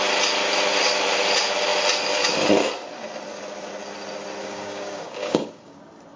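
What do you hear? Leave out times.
Appliance electric motor running loudly and steadily while overdriven on a variac at well above mains voltage.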